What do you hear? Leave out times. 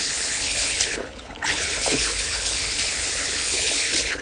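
Salon shampoo-basin hand sprayer running over hair, a steady hiss of water splashing on the head and basin as the hair is rinsed, here washing out the magic-straight softening solution.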